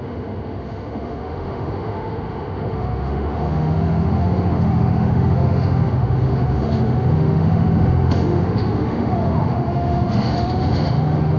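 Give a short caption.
Inside the cabin of a Neoplan AN459 articulated bus.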